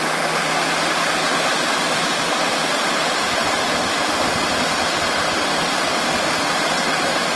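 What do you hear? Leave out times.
Waterfall pouring down a rock face into a pool: a steady, even rush of falling water.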